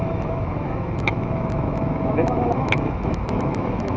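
Steady low rumble of passing street traffic, with faint voices in the background and scattered light clicks.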